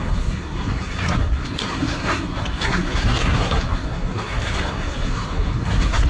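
Wind buffeting the microphone, a low uneven rumble, with harbour water lapping and splashing against the wharf in irregular small slaps.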